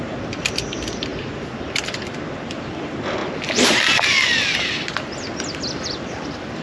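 A fishing rod cast: the rod swishes and line whizzes off the reel with a falling whine, about three and a half seconds in. A few light clicks follow.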